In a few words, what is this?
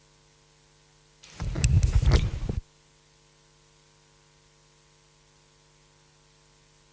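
microphone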